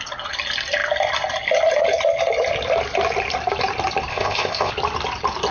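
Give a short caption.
Coconut water poured from a carton into a glass, a steady splashing stream whose pitch rises as the glass fills.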